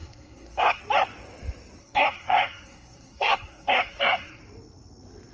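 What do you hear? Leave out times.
A rabbit hound barking in quick bunches of two to six barks with pauses between, the sound of a hound giving tongue while running a rabbit's trail in the cover. A faint steady high insect chirring runs underneath.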